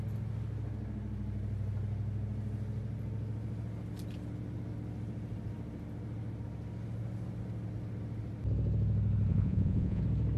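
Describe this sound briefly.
1985 Ford Bronco's engine pulling slowly at low, steady throttle through mud, heard from inside the cab as a steady low hum.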